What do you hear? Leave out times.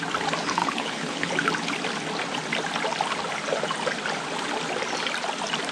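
Bush birds chirping in a quiet forest.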